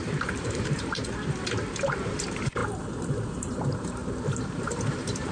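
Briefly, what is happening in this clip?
Rain falling, with many separate drops dripping and tapping close by in an irregular patter.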